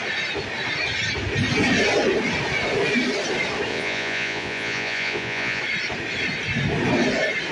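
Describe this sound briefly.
Passenger train coaches running past at speed: a steady high hiss of wheels on rail over a rumble.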